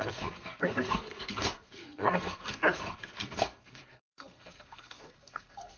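A golden retriever making a string of short, loud barks and grumbles. About four seconds in it gives way to faint water sloshing in a tub.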